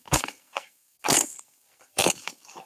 Sound effects > Other
Incredibly crunchy sounding earthy footsteps, completely for use both personal and commercial! (altho i have my doubts that any credible company would use a sound from me lol) Fun fact!
gravel, walking, earth, brush, trail, steps, crunchy, grass, walk, fake, crunch, foley, dirt, step, footsteps, boots